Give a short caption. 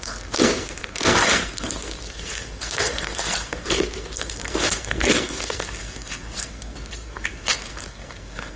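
Hands kneading, squeezing and stretching fluffy slime, which crackles and pops wetly in irregular bursts of clicks.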